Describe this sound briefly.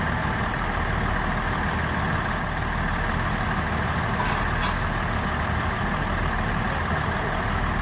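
Diesel railcar engine idling.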